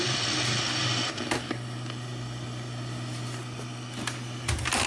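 A steady low hum under a few clicks and knocks, the loudest pair just before the end: handling noise from a phone camera being moved.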